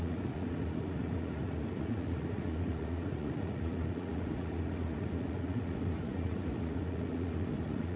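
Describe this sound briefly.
Steady low rumble of a parked van idling, heard from inside the cabin; it holds an even level throughout.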